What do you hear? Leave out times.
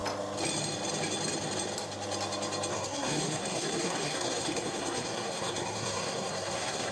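Milling machine running with a large milling cutter taking a gentle cut across welded-up aluminium on an engine mount. A steady motor hum runs throughout.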